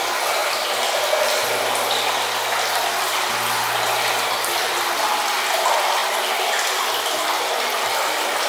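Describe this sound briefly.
Hot spring water pouring steadily from a granite spout into a stone bath, a continuous splashing hiss.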